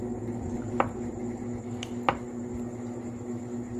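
Eating crisp unripe mango: two short, sharp clicks about a second and a half apart, over a steady low hum.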